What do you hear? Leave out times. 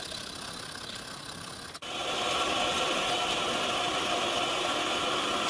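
A workshop machine running steadily, with a few sharp clicks.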